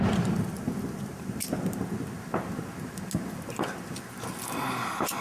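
A sharp knock about a third of half a second in, then scattered light clicks and taps, like handling noise.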